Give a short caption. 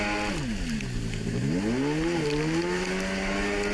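Jet ski engine at speed.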